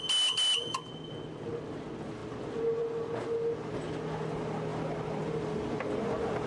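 Train rolling along the track with a steady mechanical drone. Right at the start, as it crosses the level crossing, a loud shrill warning horn sounds in a few short blasts and stops about half a second in.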